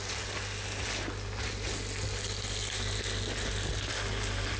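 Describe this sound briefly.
Chicken pieces frying in a spiced tomato masala on a hot iron tawa: a steady sizzle with fine crackling.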